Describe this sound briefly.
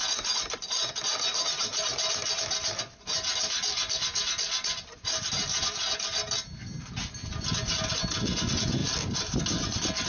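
Corded electric power tool spinning a cleaning tool inside a chrome motorcycle exhaust pipe, scouring the inside of the pipe clean.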